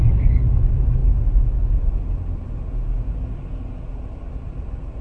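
Low rumble of a car driving on the road, growing steadily quieter from about one and a half seconds in.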